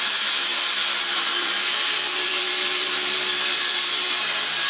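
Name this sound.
power saw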